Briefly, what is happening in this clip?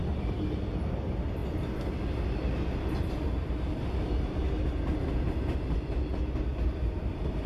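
A freight train of autorack cars rolling past: steady, loud rolling noise of steel wheels on rail.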